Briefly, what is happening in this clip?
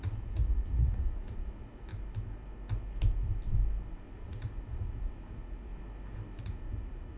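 Computer keyboard typing and mouse clicks in irregular bursts while code is edited.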